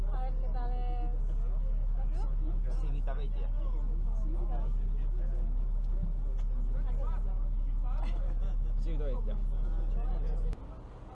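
Steady, loud low rumble of a bus engine heard inside the bus cabin, with passengers' voices chattering over it; the rumble cuts off suddenly near the end.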